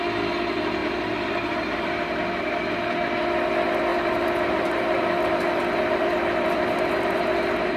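LeBlond engine lathe running under power for thread cutting: a steady mechanical hum with an even whine from its turning spindle and gear train.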